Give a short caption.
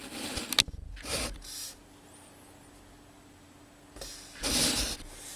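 Handling noise: two bouts of rubbing and scraping.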